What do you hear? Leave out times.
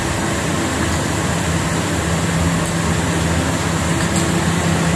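Steady rushing background noise with a low, even hum, and a few light clicks of utensils against the pan and bowl.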